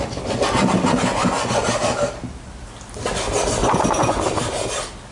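Chef's knife sawing through raw chicken thigh against a bamboo cutting board as the bone and skin are trimmed away: quick repeated strokes in two bouts of about two seconds each, with a short pause between.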